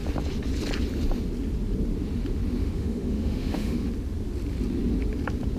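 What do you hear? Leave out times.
Footsteps of a person walking along a leaf-strewn dirt path, with a few faint ticks over a steady low rumble.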